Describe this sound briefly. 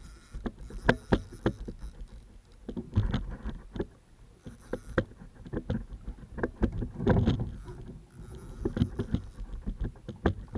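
Clusters of sharp knocks and clatter from a paddle and gear bumping a plastic sit-on-top kayak, over a low rumble of water and handling noise.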